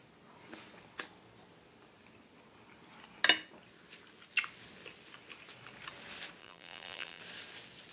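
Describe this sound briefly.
Close-miked chewing and mouth sounds of someone eating pasta with meatballs in tomato sauce, with a knife and fork clicking and scraping on the plate now and then in short sharp clinks.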